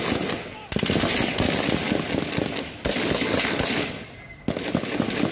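Rapid gunfire: many sharp shots in quick succession, with short lulls about half a second in and again shortly before the end.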